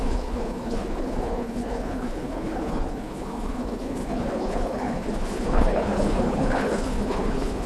Niaśviž, Belarus, castle
at the theatre exposition hall
Zamkavaja vulica, Niaśviž, Belarus, 1 August, 18:00